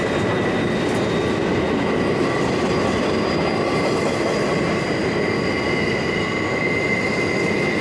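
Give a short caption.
Double-stack container well cars of a CSX intermodal freight train rolling past steadily, wheels rumbling on the rails.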